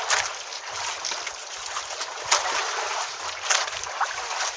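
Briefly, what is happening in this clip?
Water sloshing and lapping against a small wooden boat's hull, with irregular small splashes and knocks.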